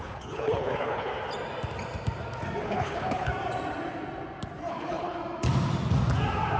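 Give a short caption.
Volleyball rally in a large, echoing gym: the ball is struck with sharp slaps.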